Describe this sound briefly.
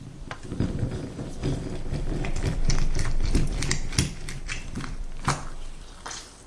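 A lemon rubbed on a wooden cutting board.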